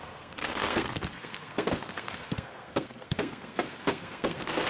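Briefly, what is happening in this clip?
Aerial fireworks bursting overhead in rapid succession, sharp bangs one after another with crackling in between.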